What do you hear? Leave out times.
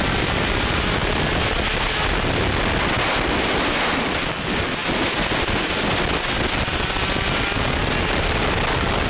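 A 125cc two-stroke kart engine running hard on track, its pitch rising and falling as the kart accelerates and slows, with wind buffeting the microphone.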